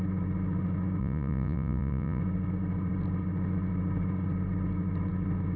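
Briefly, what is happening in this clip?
Formula Student race car's engine heard on board, running at a steady, nearly constant speed while cruising.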